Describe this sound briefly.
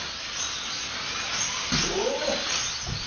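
1/24-scale slot cars' small electric motors whining, several at once, each rising and falling in pitch as the cars speed up on the straights and slow into the curves.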